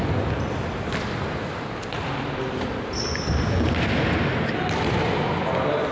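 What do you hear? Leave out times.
Futsal game sounds on an indoor court: the ball being kicked and bouncing off the floor several times, with short squeaks of shoes on the court and indistinct players' shouts over the hall's background noise.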